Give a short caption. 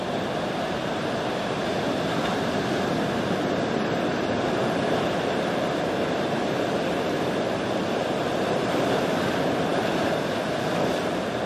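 Ocean surf: a steady roar of breaking waves that slowly swells and eases.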